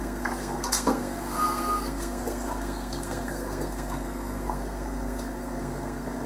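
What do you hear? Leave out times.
Light kitchen handling sounds: a few soft taps as cocoa is dusted through a small mesh sieve.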